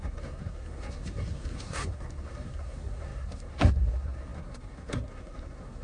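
SUV driver's door opening with a latch click about one and a half seconds in, then slamming shut with a heavy thump about three and a half seconds in, followed by a smaller knock, over a steady low rumble inside the cabin.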